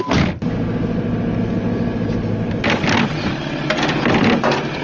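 A vehicle door latch clicks open, then a steady engine hum runs under several sharp clunks of latches and lids being worked, in pairs about three, four and a half, and five seconds in.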